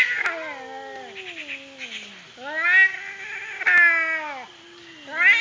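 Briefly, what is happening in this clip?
Two cats caterwauling at each other in a fight.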